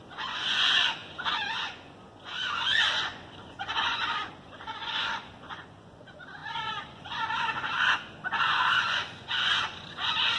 Sound effects > Animals
An angry raccoon or two in the woods at night near my home in Kentucky, at the time. No provocation or abuse occurred, I promise. I just woke up and heard the little guys mad at each other outside.